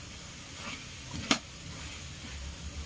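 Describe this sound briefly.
Minced clams and sliced onion sizzling in a large metal wok, with a steady hiss, while a metal spatula stir-fries them, knocking and scraping against the pan now and then.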